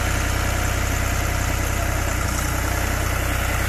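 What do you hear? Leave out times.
A John Deere tractor's diesel engine runs steadily, pulling and powering a mini round baler as it picks up loose straw.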